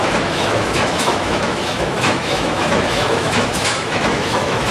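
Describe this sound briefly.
Large hot-tube-ignition stationary gas engine running, a steady mechanical clatter with frequent sharp clacks from its moving parts.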